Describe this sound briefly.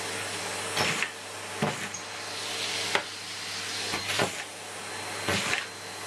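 Numatic Henry Turbo (HVT160) vacuum cleaner running and sucking up biscuit pieces, which click and rattle as they go up the wand and hose.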